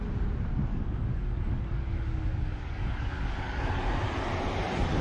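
Wind rumbling on the microphone of a moving scooter, with a faint thin whine slowly falling in pitch and a rush of noise that swells in the second half.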